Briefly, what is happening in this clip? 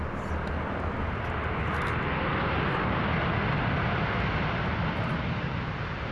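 Jet engines of a Boeing 787-9 Dreamliner running as the airliner touches down and rolls out along the runway.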